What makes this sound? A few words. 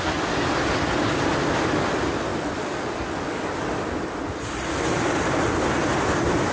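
waves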